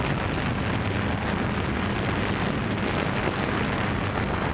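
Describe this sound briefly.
DJI Phantom quadcopter in flight, its four brushless motors and propellers making a steady buzzing drone with a low hum that swells and eases as the motors change speed, heard from the camera carried on the aircraft.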